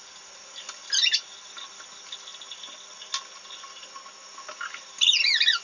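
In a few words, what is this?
puppy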